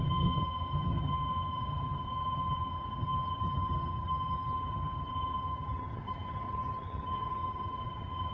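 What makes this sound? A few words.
level crossing bell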